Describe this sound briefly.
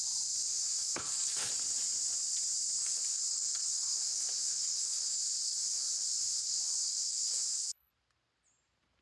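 Loud, steady, high-pitched insect drone in dry forest.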